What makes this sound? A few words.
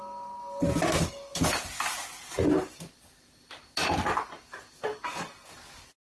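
mixing bowl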